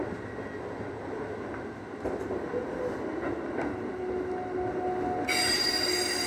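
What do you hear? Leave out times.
Keikyu 2000-series electric train running along the track, heard from the front cab, with a steady whine under the running noise.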